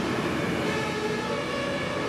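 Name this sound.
fire truck siren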